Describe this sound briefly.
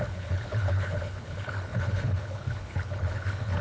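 Choppy sea water slapping and splashing against the bow of a moving kayak, heard close up from the bow, in an irregular run of low knocks with a few louder hits.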